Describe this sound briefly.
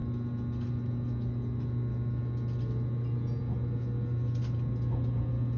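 Electric limited express train pulling away from the station, heard from inside the passenger car. A steady low rumble grows gradually louder.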